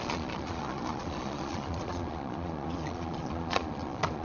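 Steady low hum of a parked car's cabin, with two short sharp clicks a little under a second apart near the end.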